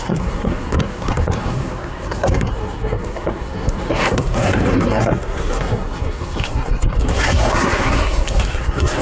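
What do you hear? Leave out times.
Oars rowing an Intex Seahawk II inflatable boat.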